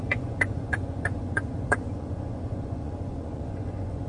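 Car engine idling steadily, heard from inside the cabin. In the first two seconds there is a run of seven light, evenly spaced clicks, about three a second.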